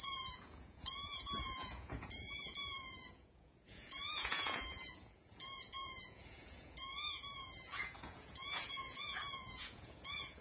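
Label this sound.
dog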